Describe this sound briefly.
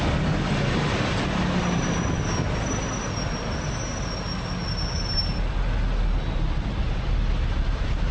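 Riding a motor scooter in traffic.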